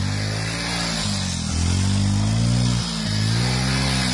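Small single-cylinder motorcycle engine revved hard in surges, its pitch climbing and falling back three or four times as the bike is spun round on grass, with a steady high hiss over it.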